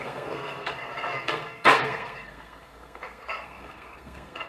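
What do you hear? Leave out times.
Glass jars clinking and knocking on a metal baking tray as it is handled and set down.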